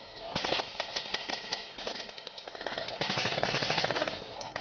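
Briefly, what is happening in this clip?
Airsoft guns firing.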